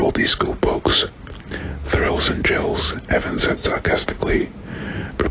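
A man whispering, reading a story aloud, with crisp hissing sibilants.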